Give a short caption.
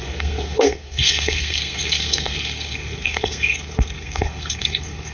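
Water poured from a plastic jug into a steel kadai of cooking chicken pieces.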